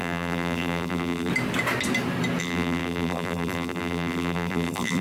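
A metal spoon clinking against glass as passionfruit syrup is spooned from a glass jar into a glass mug. There is a quick run of light clinks between about one and a half and three seconds in, and two more near the end, over a steady low hum.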